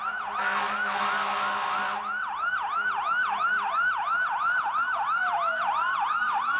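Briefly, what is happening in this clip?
Several fire engine and rescue truck sirens sound at once, their fast rising-and-falling wails overlapping. A few slower falling glides and steady tones run beneath them.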